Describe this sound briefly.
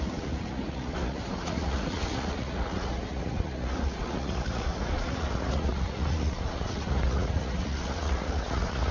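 A motorboat running through choppy water, its engine and hull wash mixed with surf, and wind rumbling on the microphone.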